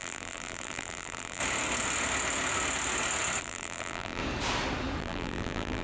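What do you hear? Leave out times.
Construction machinery engine running steadily and loud.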